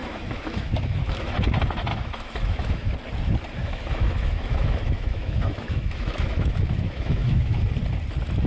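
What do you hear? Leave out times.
Wind buffeting the microphone of a camera riding on a mountain bike descending a dirt trail, in uneven gusts, over the noise of the tyres rolling on the dirt.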